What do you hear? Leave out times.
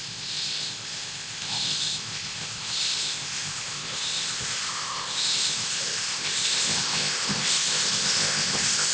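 Ol12 steam locomotive approaching at low speed.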